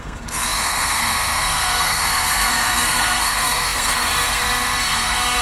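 Dremel rotary tool switching on about half a second in and spinning up to a steady high whine, its wire-brush bit scrubbing a film off a small brass carburetor part.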